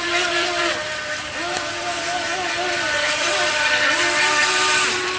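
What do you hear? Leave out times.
FT007 RC speedboat's electric motor whining at speed, its pitch wavering up and down continuously.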